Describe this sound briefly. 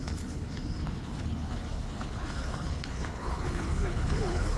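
A car drives slowly past.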